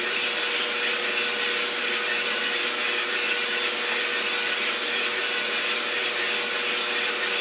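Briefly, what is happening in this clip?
Iroster600 coffee roaster running steadily mid-roast: an even rushing, scraping noise with a constant hum tone from its motor, as the beans are turned over inside.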